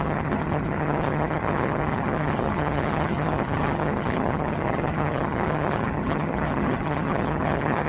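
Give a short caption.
Wind rushing over the microphone of a riding motorcycle, a loud steady rush with the bike's engine and road noise buried underneath.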